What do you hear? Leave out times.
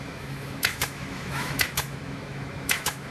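Pneumatic upholstery staple gun firing staples through fabric into a sofa frame.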